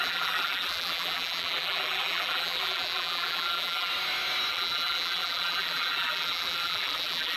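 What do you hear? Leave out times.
Handheld electric disc cutter grinding a groove into a plastered masonry wall: a loud, continuous whine whose pitch wavers as the disc bites.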